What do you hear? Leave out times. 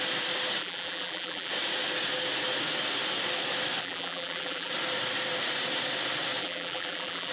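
Steady running noise of a steamed-sorghum processing line, with steamed sorghum pouring out onto a conveyor.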